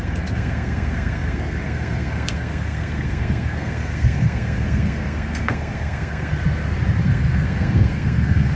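Steady low rumble of background machinery or traffic, with a few light clicks.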